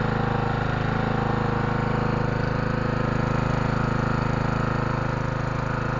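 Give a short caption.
Honda GX-series single-cylinder petrol engine running steadily on a generator.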